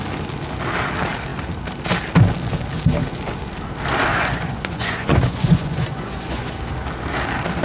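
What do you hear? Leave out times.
Soapy sponges and handfuls of thick suds squeezed over a sink of foamy water: repeated wet squelching swells, with several sharp knocks scattered through.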